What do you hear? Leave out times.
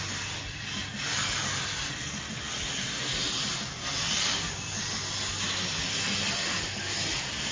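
Micro RC drift car with a 3500 kV sensorless brushless motor on a 3S battery, driven in slides around a smooth track: a continuous motor whir and tyre hiss that swells and eases with the throttle.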